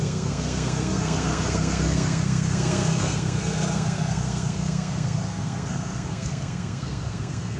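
Steady low rumble of outdoor background noise, swelling louder between about one and three seconds in and then easing off.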